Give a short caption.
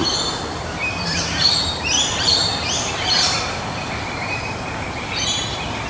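Small birds chirping: a continuous run of short, high notes in quick clusters.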